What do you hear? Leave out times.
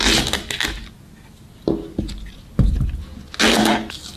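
Banana peels being pulled apart and torn open by hand in a series of short tearing strips, one of them longer. There are a few short knocks of fruit or a knife on a plastic cutting board.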